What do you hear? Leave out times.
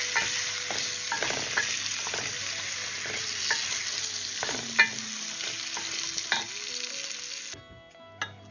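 Raw risotto rice and squash chunks frying in hot olive oil in a stainless steel pot.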